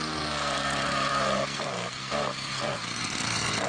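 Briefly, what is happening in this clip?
Brand-new Oleo-Mac brushcutter's small petrol engine on its first cold start, running on choke.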